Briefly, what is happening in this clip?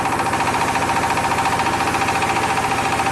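MAKTANI MT212 rice milling machine running steadily under load, milling paddy into white rice: a loud, even mechanical hum with a strong high tone and a rapid, regular pulsing beat.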